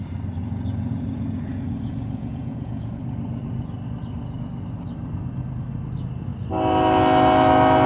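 Low rumble of an approaching diesel freight train, then about six and a half seconds in its lead locomotive's air horn suddenly sounds, a loud chord of several notes held steady.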